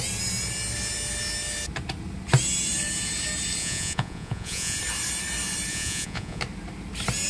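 Electric precision screwdriver whirring in short runs of one to two seconds, three times, with a fourth run starting near the end, as it loosens the Phillips-head screws of a laptop's bottom cover. A sharp click about two and a half seconds in.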